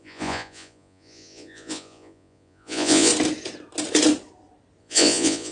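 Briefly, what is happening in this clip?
Metal baking tray being fetched and handled.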